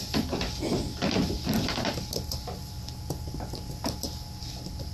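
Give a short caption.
Paper bag crackling and rustling as cats move inside and against it.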